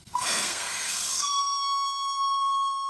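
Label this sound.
steam whistle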